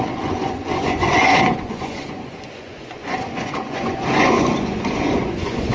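Flexible corrugated aluminum vent liner scraping and crinkling as it is fed by hand down a clay chimney flue tile. The sound comes in two swells of rubbing, with a brief lull between them.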